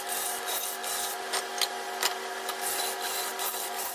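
Handheld drill enlarging the bolt holes of a metal intake manifold flange to the next size, 23/64 in., the bit scraping unevenly in the metal over a steady faint hum.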